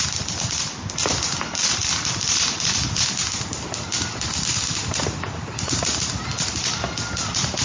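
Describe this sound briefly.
Ground fireworks crackling in dense, rapid pops, with several louder bangs scattered through.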